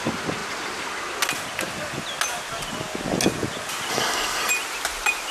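Machete blade chopping into the husk of a green coconut held in the hand, cutting it open: about six sharp chops, roughly one a second, over a light outdoor rustle.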